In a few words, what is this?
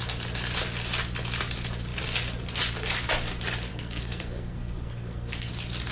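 foil wrapper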